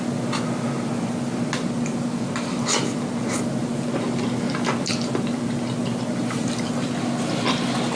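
Chewing and wet lip smacks from someone eating bread dipped in cheese fondue: a scatter of short clicks and smacks, the loudest about three seconds in and again about five seconds in, over a steady low hum.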